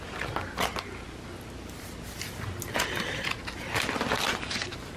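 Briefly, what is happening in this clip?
Clear plastic sheet protectors in a ring binder crinkling and crackling as sticker-sheet pages are flipped through, with irregular sharp clicks.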